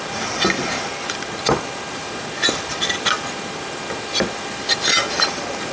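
Diamond sharpening plates being handled and set down on a wooden board: scattered light clicks and taps with brief scrapes.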